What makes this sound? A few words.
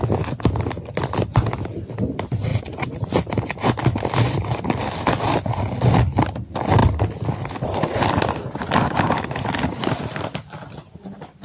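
plastic packaging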